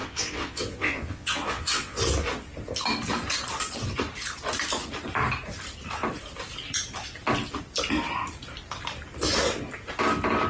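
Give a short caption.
Two people eating at a table: quiet chewing and slurping with chopsticks and a spoon clicking against ceramic bowls, in scattered short sounds.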